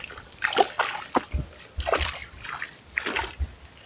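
Shallow ditch water splashing and sloshing in a few short, separate splashes as a woven bamboo basket trap is worked up out of the water.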